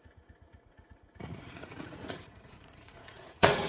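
Snowboard sliding and scraping over snow with wind rumbling on the microphone, louder from about one and a half seconds in, then one sudden loud thump near the end.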